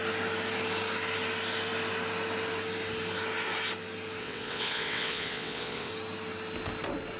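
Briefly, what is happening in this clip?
Numatic Henry canister vacuum cleaner running on carpet, a steady motor whine under the rush of suction.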